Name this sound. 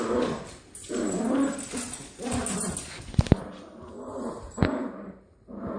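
dog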